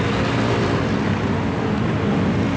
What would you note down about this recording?
Roma, Piazzale Flamino, Demonstrators block traffic.